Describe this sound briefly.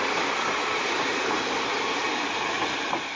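A diesel railcar pulling away from a station platform.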